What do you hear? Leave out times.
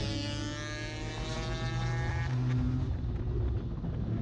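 Lambretta racing scooter's single-cylinder two-stroke engine running hard, heard from onboard over wind rush. The revs drop and climb again several times.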